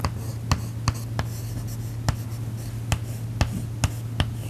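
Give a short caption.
Chalk on a chalkboard drawing diagram boxes and lines: faint sharp taps and short scratchy strokes, over a steady low hum.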